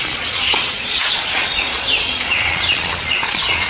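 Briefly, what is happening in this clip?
Small birds chirping and calling.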